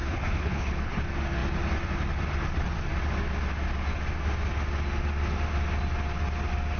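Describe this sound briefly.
Steady low drone and road rumble of a moving vehicle heard from inside its cabin, with faint engine tones drifting slowly in pitch.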